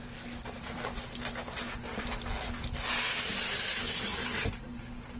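Packaging being handled: light rustles and clicks, then a dense, hiss-like rustle of about a second and a half from about three seconds in that stops abruptly.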